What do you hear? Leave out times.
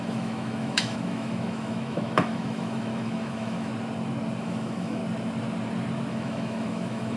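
Steady low hum of running stall equipment, with a few short clicks and knocks of utensils on the counter and jar.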